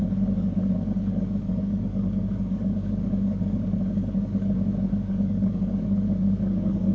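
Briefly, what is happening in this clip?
A steady low machine hum with an unchanging pitch.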